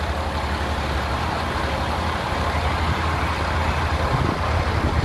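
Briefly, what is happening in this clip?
2004 Sterling dump truck's diesel engine running steadily while the hydraulic dump bed lowers, with a few light clicks and knocks.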